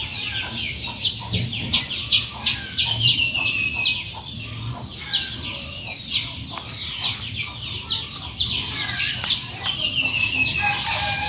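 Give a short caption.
Birds chirping: many rapid short chirps with a few falling calls now and then, over a faint low hum.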